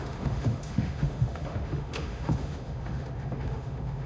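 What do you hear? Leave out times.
Footsteps on a wooden stage floor, with scattered irregular knocks and rustles from a seated band settling before playing, over a low steady room hum.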